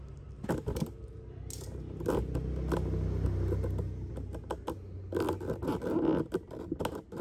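Cardboard boxes and parcels being handled and shifted: irregular scraping and a series of sharp knocks, with a low rumble about halfway through and a busy cluster of knocks near the end.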